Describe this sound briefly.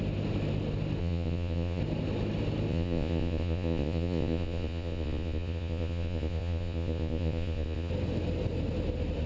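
Single-engine light aircraft's piston engine and propeller running, heard inside the cockpit through a touch-and-go. The engine note is held low through the landing and ground roll.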